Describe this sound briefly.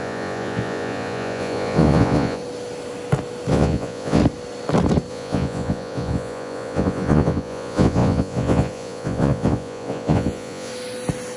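Bissell CleanView vacuum running with its hose, a plastic cup over the nozzle, sucking deflated balloons and small white erasers off carpet. The motor runs at a steady pitch.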